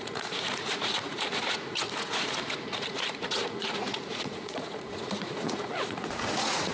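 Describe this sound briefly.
Handling noise of quadcopter drones being packed into foam-lined cases: many irregular plastic clicks, knocks and scrapes, with rustling.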